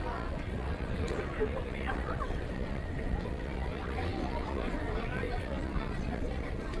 From the station platform began to move toward the station exit, Binaural recording, Zoom H6+ Soundman OKM II
Huangpu, Shanghai, China, November 2013